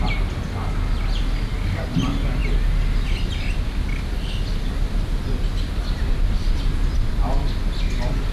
泉州厝公園, Houli Dist., Taichung City - small Park
small Park, traffic sound, A group of workers sleep in the park, Birds sound, Binaural recordings, Sony PCM D100+ Soundman OKM II
Taichung City, Taiwan, 19 September 2017, ~13:00